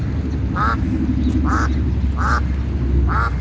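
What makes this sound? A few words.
duck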